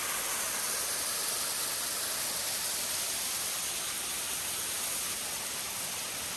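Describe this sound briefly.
Waterfall in full spate.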